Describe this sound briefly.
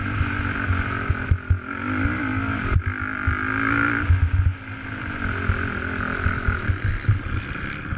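Race quad's (ATV's) engine running hard under the rider, its revs rising and falling over and over with throttle and gear changes.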